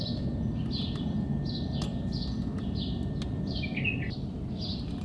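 Small birds chirping: short high chirps repeating about twice a second over a low steady background noise, with a few faint clicks.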